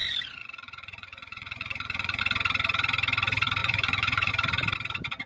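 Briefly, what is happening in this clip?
Mitsubishi L300 pickup's engine revved over and over.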